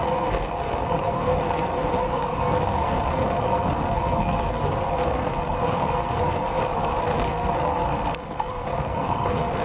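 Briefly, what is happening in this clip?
Steady wind buffeting on the microphone and road rumble from riding along a paved road.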